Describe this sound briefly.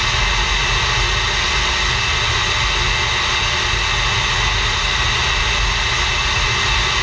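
English Electric Lightning's Rolls-Royce Avon turbojet (engine number 2) running steadily on a ground run: a loud, even jet roar with a steady high whine that holds one pitch.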